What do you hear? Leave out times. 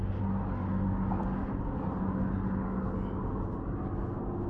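Road traffic going by on the bridge's highway lanes beside the walkway: a steady drone of engines and tyres.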